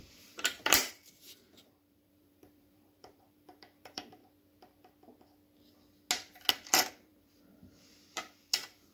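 Sharp clicks and taps of hard plastic and metal: a flat-blade screwdriver prying at the immobiliser transponder chip holder inside a Mitsubishi key shell, and the plastic shell being handled on a glass tabletop. The loudest cluster of clicks comes about half a second in, light scattered ticks follow, and two more clusters come near the end.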